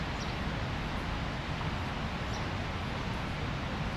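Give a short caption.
Rhine Falls waterfall: a steady, unbroken rush of falling water, heaviest in the low end.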